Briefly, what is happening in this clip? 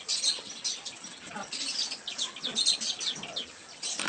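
Pencil scratching on drawing paper in quick, irregular short strokes.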